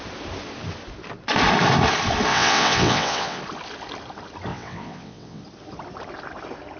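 Water splashing and sloshing, starting suddenly about one and a half seconds in, then fading over a couple of seconds to a faint wash.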